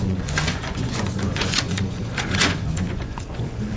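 Scattered short clicks and knocks over a steady low hum, the loudest a sharp click about two and a half seconds in.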